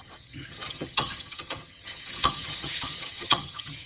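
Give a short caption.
Hand ratchet wrench with a 21 mm socket working a bolt on a car's rear brake assembly: irregular metallic clicks and clinks of the ratchet and socket, with spells of scraping and rubbing metal as the bolt is loosened.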